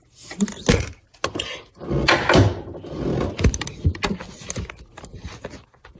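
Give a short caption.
Hand-tool work on a water pump pulley: a ratchet turning out the pulley bolts, with irregular clicks, knocks and scraping of metal parts being handled as the pulley comes off.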